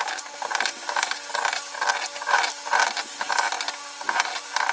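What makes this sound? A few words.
scraping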